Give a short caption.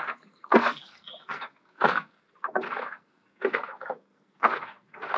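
Water sloshing and lapping around a stand-up paddleboard and its paddle as it is paddled on a lake.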